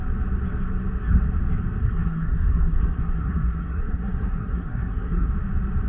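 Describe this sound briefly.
Cockpit noise of an Embraer E190 rolling out and taxiing after landing: a steady hum of the engines and airflow over a low rumble of the wheels on the pavement.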